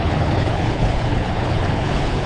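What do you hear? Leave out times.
Large flybridge motor yacht's engines running with a low hum as it cruises past, over the rush of its bow wake and wake water and wind on the microphone.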